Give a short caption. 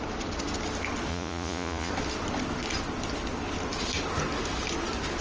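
Puppy mouthing and nibbling at a person's fingers: a scatter of small, faint clicks and mouth sounds over a steady low hum.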